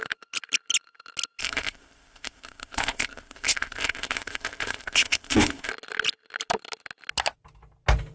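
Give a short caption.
Hands handling the plastic case and chassis of a 1970s Grundig Sono Clock 350 clock radio.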